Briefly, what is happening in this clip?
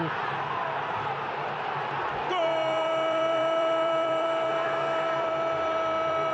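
Stadium crowd cheering a goal.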